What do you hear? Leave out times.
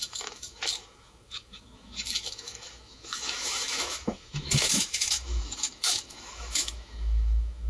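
Victorinox Ranger 78 Swiss Army knife being handled.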